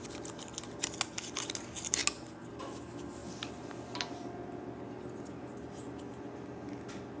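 Small sharp plastic clicks and ticks from handling the tiny screw-top jar of miniature pumpkin pie filling and its lid. They are bunched in the first two seconds or so, with a couple more around the fourth second, then only a faint steady hum.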